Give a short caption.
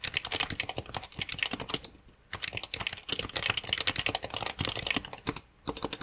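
Fast, continuous touch-typing on a Happy Hacking Keyboard (HHKB), a rapid stream of key strokes broken by a few brief pauses, picked up by a smartphone headset's microphone.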